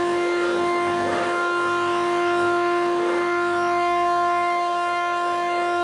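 Wood shaving machine running, a loud steady whine made of several held pitches. Faint sweeping sounds pass through it, and a lower hum joins with a brief crack near the end.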